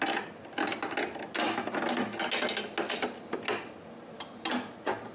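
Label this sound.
wrench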